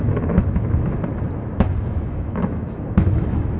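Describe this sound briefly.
Aerial fireworks shells bursting about a kilometre away: a string of sharp bangs, about six loud ones at uneven intervals, with smaller pops and a continuous low rumble between them.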